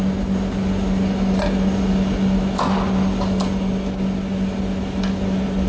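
Glass microsyringe being pushed into the metal injection port of a chromatograph: four light clicks, about a second apart, over the instrument's steady low hum.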